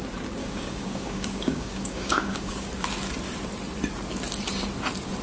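Close mouth sounds of a person chewing and biting into a hot dog in a crunchy bread roll with lettuce: faint, with scattered small wet clicks and smacks. A faint steady hum lies underneath.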